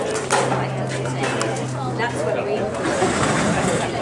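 People talking in the background, with a steady low hum underneath that stops about three seconds in.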